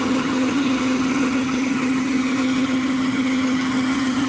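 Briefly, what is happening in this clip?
Steam whistle blowing in long held blasts over a hiss of steam: first one low note.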